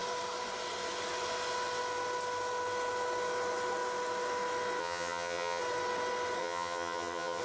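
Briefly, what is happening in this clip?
Double-head vertical hot-air popcorn machine running: a steady mechanical whir with an even, high hum.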